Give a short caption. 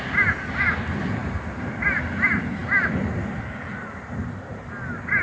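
A crow cawing in short runs of two or three calls.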